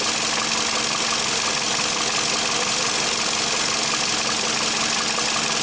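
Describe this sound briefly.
Toyota 2AZ-FE 2.4-litre engine running steadily, with a constant hum and a hiss.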